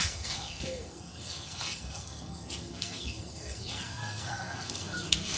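Small birds chirping, with short, high, falling chirps repeated throughout, and a chicken giving a drawn-out call about four seconds in. A few sharp taps or rustles break in, the loudest near the end.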